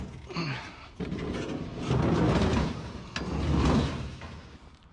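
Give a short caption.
Elliptical cross-trainer being handled and loaded onto a metal trailer: knocks and clatter from its steel frame.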